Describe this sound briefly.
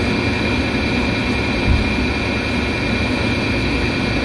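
Steady hum of a fan or air conditioner in a small workshop. A few sharp metallic clicks and taps stand out.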